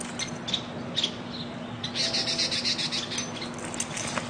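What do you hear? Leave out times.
Dry leaf litter crunching and crackling underfoot in scattered light crackles.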